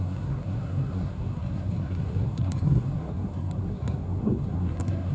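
Steady low engine hum of an idling motor, with a few faint short clicks over it.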